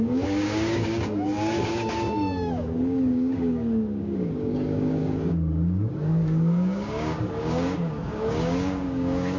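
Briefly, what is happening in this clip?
Nissan R34 Skyline drift car's engine revving up and down again and again, with tyres squealing as it slides through a drift.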